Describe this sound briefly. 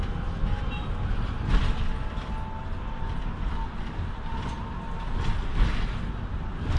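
Inside a moving city bus.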